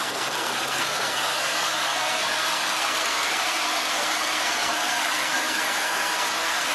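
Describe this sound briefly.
Kubota ARN460 combine harvester's diesel engine running loud and steady as the machine drives on its crawler tracks, with a faint steady mechanical whine over the engine noise.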